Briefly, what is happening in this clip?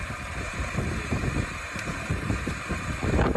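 Wind buffeting the microphone.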